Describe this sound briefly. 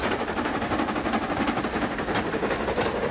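0-4-0 saddle-tank steam locomotive working a train of carriages past, its rapid exhaust beats mixed with the clatter of wheels on the track.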